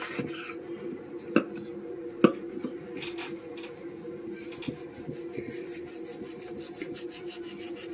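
A long kitchen knife drawn slowly back and forth through a partly frozen block of pork loin, making a soft rasping rub, with two sharp clicks about one and a half seconds in.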